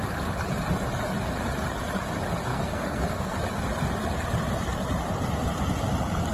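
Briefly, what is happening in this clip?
Creek water rushing and splashing over a submerged log in a steady, unbroken rush.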